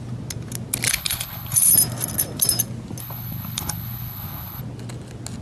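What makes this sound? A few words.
keys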